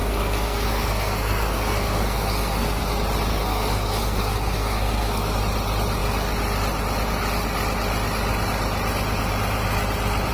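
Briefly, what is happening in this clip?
Engine of a customised tracked crawler machine running steadily, loud and even, with a strong low rumble.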